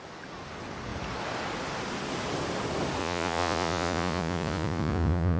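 Sea surf: a steady rush of waves fading in and growing louder.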